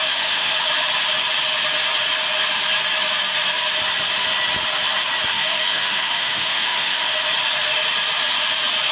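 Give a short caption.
Sawmill band saw running steadily and ripping white meranti planks into boards: a constant whirring cut with a steady hum. Occasional knocks come through.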